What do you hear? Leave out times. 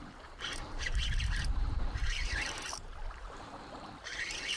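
Gusty wind buffeting the microphone, rumbling in surges that come and go, with short hissing washes of small waves at the water's edge between gusts.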